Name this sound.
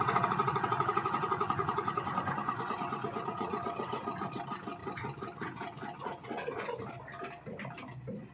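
concrete mixer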